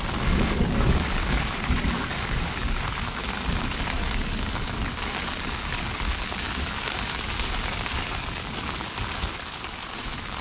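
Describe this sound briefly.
Steady rain hissing down.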